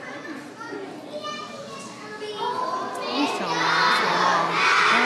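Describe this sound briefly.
A crowd of young children shouting and cheering together.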